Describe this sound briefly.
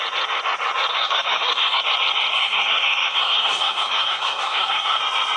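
HO-scale model of a Virginian steam locomotive pulling a freight train over a trestle, its rhythmic running sound growing steadily louder as it approaches.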